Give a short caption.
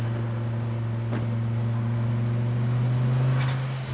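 Turbocharged car engine heard from inside the cabin while driving.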